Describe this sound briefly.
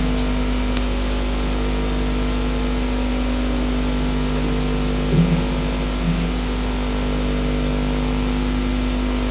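Steady electrical mains hum with hiss on the recording.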